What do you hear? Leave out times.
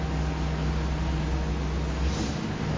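383 stroker small-block Chevy V8 running on an engine dyno: it idles steadily.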